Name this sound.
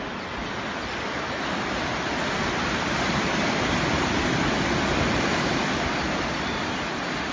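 ocean waves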